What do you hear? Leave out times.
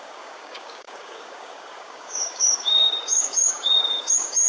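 Varied tit singing.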